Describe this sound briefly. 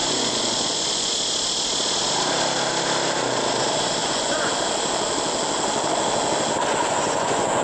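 Steady high-pitched insect chorus.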